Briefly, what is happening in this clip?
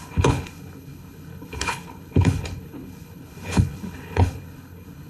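An iPad mini in an ESR Rebound Hybrid case being handled: its folding cover is flapped open and shut and folded into a stand, and the tablet is set down on the desk.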